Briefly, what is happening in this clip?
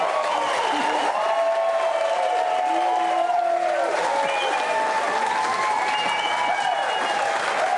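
Audience applauding, with many voices cheering and calling out over the clapping.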